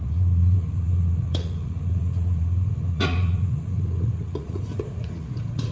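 A metal spatula knocks and scrapes once against a wok of curry about three seconds in, after a fainter click about one and a half seconds in, over a steady low hum.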